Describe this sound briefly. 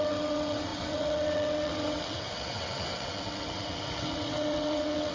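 CNC router spindle carving a wooden panel: a steady motor whine over the hiss of the bit cutting wood, the whine fading in and out.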